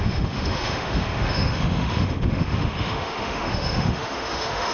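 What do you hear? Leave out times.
Twin turbofan engines of an Embraer regional jet spooling up for its takeoff roll.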